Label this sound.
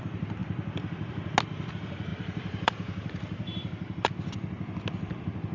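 knife chopping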